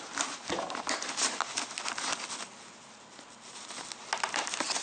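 Rustling of a snowmobile helmet's fabric chin pad and light clicks of its plastic shell as the pad is pressed onto its locating pins, with a quick cluster of sharper clicks about four seconds in.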